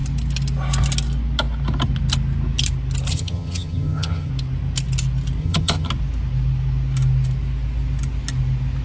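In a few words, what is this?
hand tools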